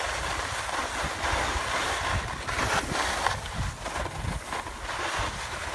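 Skis sliding and scraping over packed snow in a continuous hiss that swells and fades as the skier turns, with low wind rumble on the microphone.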